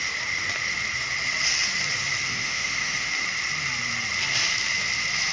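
Beef sizzling on a round grill plate over a portable gas stove, against a steady high-pitched whine of night insects and a soft hiss.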